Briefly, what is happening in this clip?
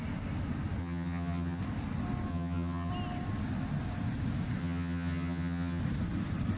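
Steady low rumble of a road vehicle in motion, heard from on board.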